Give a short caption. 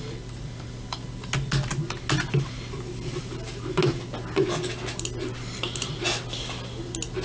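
Typing on a computer keyboard.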